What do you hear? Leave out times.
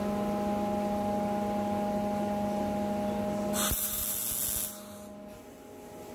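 A steady machine hum in a metalworking shop.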